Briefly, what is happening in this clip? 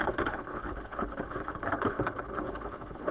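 Muffled rushing of river water heard through a submerged GoPro's waterproof housing.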